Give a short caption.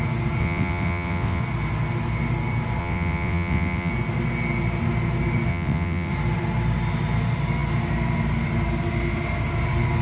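Several backpack leaf blowers running at once: a steady engine drone with a high whine on top, holding level throughout.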